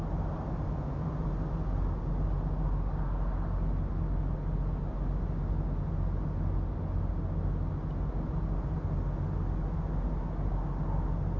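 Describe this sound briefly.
Semi truck's diesel engine idling steadily with a constant low hum.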